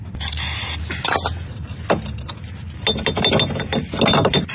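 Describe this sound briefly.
Irregular metal clicks, knocks and clanks from hand tools and steel brake parts being handled while a brake rotor and caliper are worked on, coming in short separate bursts with brief quiet gaps.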